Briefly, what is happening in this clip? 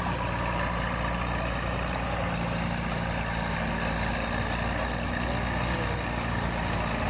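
Minneapolis-Moline tractor engine running flat out under heavy load as it drags a weight-transfer pulling sled, its pitch holding steady.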